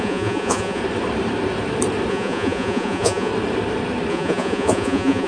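Cockatoo chewing and crunching small wooden blocks with its beak, a sharp crack about every second over a steady background hiss.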